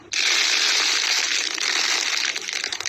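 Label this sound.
aluminium foil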